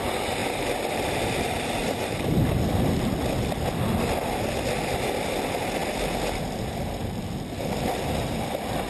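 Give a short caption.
Rushing air on the microphone and the hiss of skis sliding over packed snow, growing steadily louder as speed builds on a straight downhill run.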